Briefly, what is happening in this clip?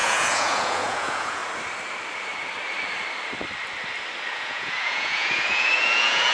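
Airbus airliner's jet engines on a low pass over the runway: a rushing roar that swells and fades.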